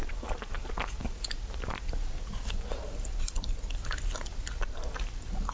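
Chewing a bitten-off mouthful of frozen ice cream bar, close-miked: irregular wet mouth clicks and chewing sounds.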